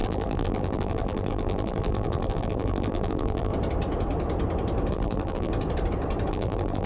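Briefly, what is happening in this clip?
Diesel locomotive engine idling close by: a loud, steady mechanical rumble.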